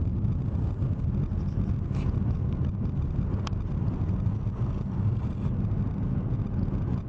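Steady rumble of road and engine noise inside a moving car's cabin, with one short sharp click about three and a half seconds in.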